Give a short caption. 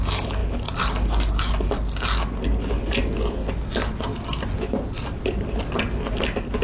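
Close-miked eating: biting and chewing a sugar-coated Korean twisted doughnut (kkwabaegi), heard as a dense run of small, sharp, wet mouth clicks.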